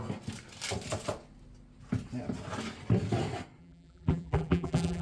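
Metal baking tray scraping along an oven's rack rails as it is pushed in and adjusted, with several sharp metal knocks, the loudest about three seconds in.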